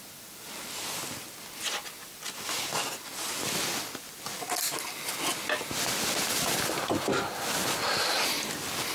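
Hands handling small electrolytic capacitors and clip test leads on a workbench: soft rustling broken by several sharp clicks and taps as a capacitor is unclipped from the meter leads and parts are set down.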